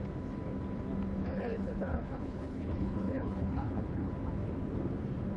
noise of boat lift
the city, the country & me: september 5, 2010
Deutschland, 5 September 2010